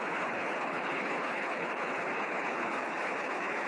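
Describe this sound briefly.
Steady, loud hiss of radio static coming through the aircraft's headset intercom: the radio's squelch is open and not shutting out the noise, which the pilot calls pretty annoying.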